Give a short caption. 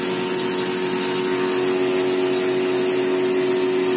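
Homemade cotton candy machine running: the 12-volt DC motor spinning the head gives a steady whine over a constant hiss as the floss is flung into the bowl.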